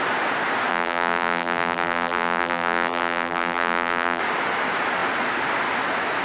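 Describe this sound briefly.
Rubber-tyred Montreal Metro train entering the station from the tunnel and rolling past along the platform.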